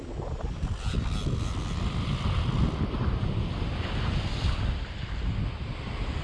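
Rough surf breaking and washing over rocks, with heavy wind buffeting the microphone. A brief sharp hit sounds right at the start, and the hiss of the wash swells around the middle.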